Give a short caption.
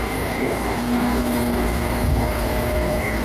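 Shark Navigator upright vacuum cleaner running as it is pushed back and forth over thick carpet, a tone in its motor sound coming and going with the strokes. Light crackles of grit are being sucked up out of the pile.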